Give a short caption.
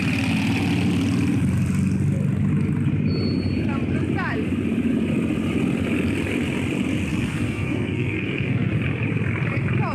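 A procession of classic and custom motorcycles riding past in a steady stream, their engines running continuously. Voices talk over the engine noise.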